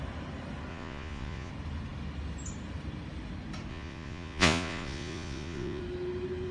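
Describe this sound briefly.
Low, steady rumble of a TGV Euroduplex double-deck high-speed train at the station.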